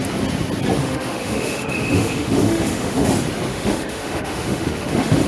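Local passenger train running along the track, its wheels clicking over the rail joints, with a faint brief high wheel squeal about one and a half seconds in.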